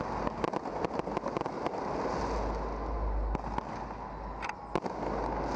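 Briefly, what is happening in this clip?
Aerial fireworks bursting in rapid, continuous succession: a dense crackling and popping with many sharp bangs, unbroken throughout.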